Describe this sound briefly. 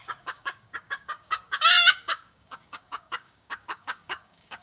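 Chicken clucking in a steady string of short notes.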